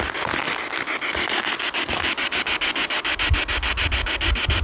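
Light irregular scratching and crunching of snow and phone handling, then a low rumble on the microphone from about three seconds in.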